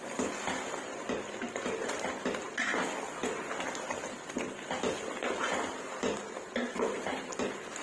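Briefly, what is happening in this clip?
Wooden spatula stirring chicken karahi in a pot, mixing in ground black pepper, with irregular scrapes and knocks of the spatula and chicken pieces against the pot.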